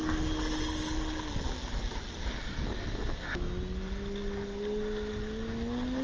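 RC model plane's motor and propeller running at a steady pitch, breaking off about one and a half seconds in; a little later a new tone starts low and rises steadily as the throttle is opened for takeoff. Wind rumbles on the microphone throughout.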